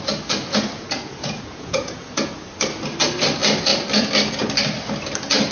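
Wire whisk beating raw eggs in a glass bowl, its wires clicking faintly against the glass in quick ticks that come faster about halfway through.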